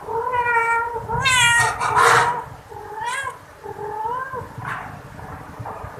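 Domestic cats meowing: about five drawn-out meows that bend in pitch over the first four and a half seconds. A harsher, noisier cry a little over two seconds in is the loudest.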